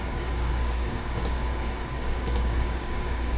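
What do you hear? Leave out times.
Scattered keystrokes and clicks on a computer keyboard and mouse.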